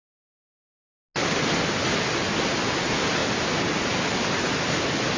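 Steady, loud rush of a waterfall plunging through a narrow rock gorge, cutting in abruptly about a second in after silence.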